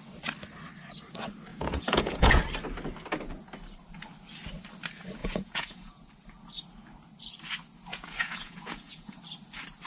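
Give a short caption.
Footsteps and small taps and rustles of handling.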